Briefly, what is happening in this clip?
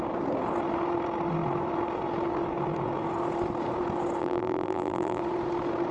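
Electric bike's hub motor whining at a steady pitch while cruising under low pedal assist, over a steady rushing noise.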